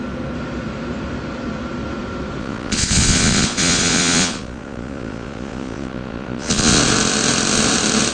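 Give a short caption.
Electric arc welder laying tack welds on square steel tubing.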